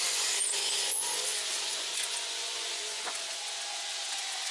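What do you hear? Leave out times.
Electric RC scale crawler's motor and gears whining, the whine sliding up and down in pitch with the throttle over a steady hiss.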